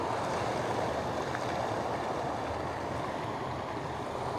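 Water rushing steadily over a weir and churning below it, an even, unbroken rush.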